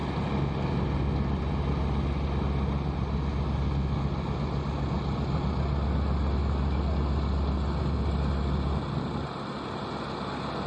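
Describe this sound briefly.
Single-engine aerobatic propeller plane flying overhead.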